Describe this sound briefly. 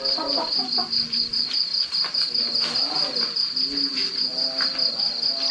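Cricket chirping steadily, a high, even, rapidly pulsing trill.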